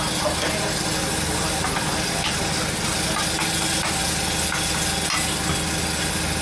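Steel spoon clinking and scraping, first spreading oil in a non-stick frying pan and then stirring batter in a steel bowl, with about eight sharp clinks, the loudest just past the middle. Underneath is a steady sizzle from a pancake frying in the next pan.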